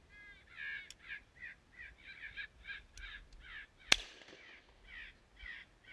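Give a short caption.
Crows cawing over and over, broken by four sharp shots from a 12-gauge over-and-under shotgun.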